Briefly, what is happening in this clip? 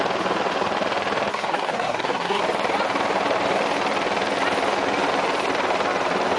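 Helicopter flying low overhead, its rotor and engine a loud, steady drone.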